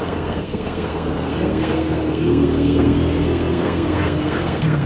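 Motorcycle engine running while it is ridden over a steep, rough concrete road. The engine note grows louder and stronger about two seconds in, then eases off.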